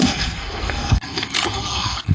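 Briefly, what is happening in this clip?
Hand pruning shears snipping through pumpkin stems and dry vines: a series of sharp, irregularly spaced clicks and snaps.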